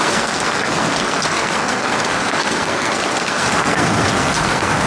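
Steady rain falling, with a few faint knocks of split firewood logs being gathered from a woodpile.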